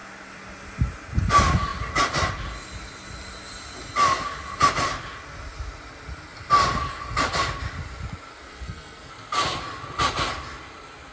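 Small tank steam locomotive working slowly, its exhaust chuffing in pairs, about one pair every two and a half seconds, each chuff a sharp hissing blast from the chimney.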